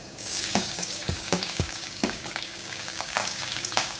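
Chopped green chillies going into hot oil with frying garlic in an aluminium kadhai: the sizzle jumps suddenly louder about half a second in and keeps crackling. A few sharp knocks of the spoon against the pan come through as it is stirred.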